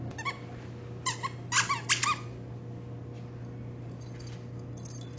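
Squeaky plush dog toy squeezed several times in quick succession: a handful of short high-pitched squeaks, mostly packed between about one and two seconds in.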